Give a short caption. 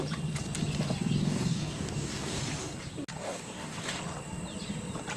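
Live eels and water sloshing and knocking inside a plastic jerrycan as a hand reaches in among them, with scattered short clicks.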